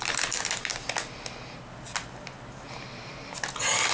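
Foil snack wrapper crinkling and crackling in someone's hands as it is opened. There are sharp crackles in the first second and a longer crinkle near the end.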